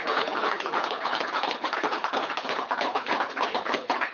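A small group of people applauding: dense, irregular hand claps that thin out near the end.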